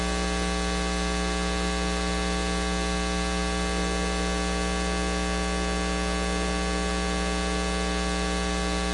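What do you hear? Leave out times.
Steady electrical mains hum in the recording, a low buzz with a ladder of higher overtones that never changes in pitch or level.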